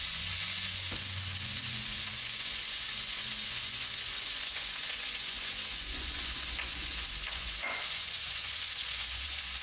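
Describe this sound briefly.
Minced garlic and ginger sizzling in hot olive oil in a skillet, a steady high hiss, while a spatula stirs them around the pan.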